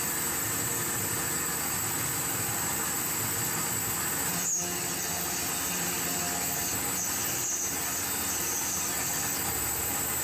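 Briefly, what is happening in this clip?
Tormach PCNC 1100 CNC mill's spindle running an end mill through an aluminum plate under a spray of coolant: a steady hiss and hum of cutting and spraying.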